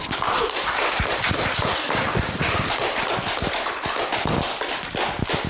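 Audience applauding: a dense patter of many hand claps.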